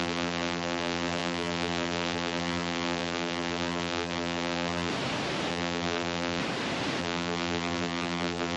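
Steady rush of a river's whitewater cascade pouring over rocks, churning right beside the microphone.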